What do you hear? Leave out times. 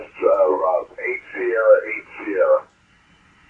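Single-sideband voice traffic on the 20-metre amateur band heard through an ICOM IC-7851 transceiver: narrow, clipped-sounding voices cut off above about 3 kHz, in two stretches, with a faint hiss of band noise in the pauses.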